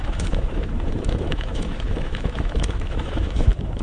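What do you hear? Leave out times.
Mountain bike ridden over a rocky dirt trail, heard through a front-mounted camera: wind rumble on the microphone over a constant rattle and crunch of tyres on loose stones. A few sharper knocks stand out.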